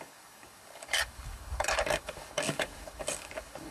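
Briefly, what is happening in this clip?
Scattered sharp metallic clicks and rattles of a wrench nipping up the fixings on a plastic sail panel.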